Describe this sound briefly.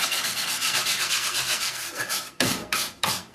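Hand wire brush scrubbing rust and scale off the steel frame rail of a 1957 Chevy 3100 truck, in rapid back-and-forth strokes.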